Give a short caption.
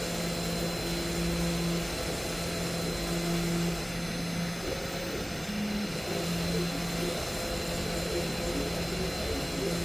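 VEVOR desktop CNC router engraving plywood.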